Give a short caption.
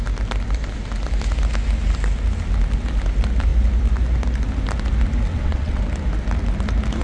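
Steady rain with many drops ticking close by, over a constant low rumble.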